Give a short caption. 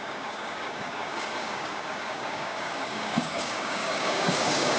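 JR Hokkaido 261 series diesel multiple unit running in on the approach.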